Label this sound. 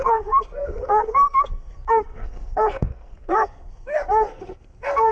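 dog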